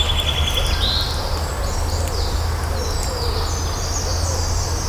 Court-St.-Étienne, Belgique - In the pines
Into the forest, wind sound in the pines needles and birds singing during spring time.